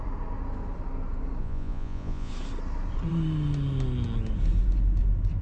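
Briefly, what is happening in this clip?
Steady low rumble of a car's engine and tyres heard from inside the cabin while driving.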